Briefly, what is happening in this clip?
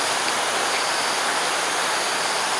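Steady outdoor ambience: an even, dense hiss with faint, intermittent high-pitched insect chirring over it. No owl calls are heard.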